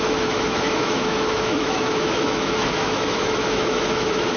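WAP-7 electric locomotive standing at the platform, humming steadily with a constant mid-pitched whine.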